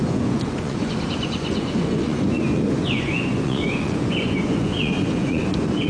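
A songbird singing short whistled phrases, several beginning with a quick downward sweep, plus a fast trill about half a second in. Underneath runs a steady low rumble of distant, continuous thunder.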